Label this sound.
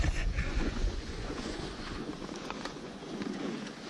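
wind noise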